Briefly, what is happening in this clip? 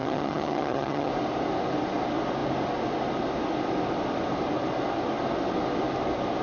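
Ceiling exhaust fan running: a steady rushing hum with a faint held tone.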